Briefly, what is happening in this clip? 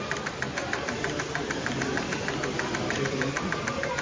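Model steam engine running steadily, its flywheels turning and its crank and valve gear giving a fast, even beat of light clicks, with faint voices murmuring underneath.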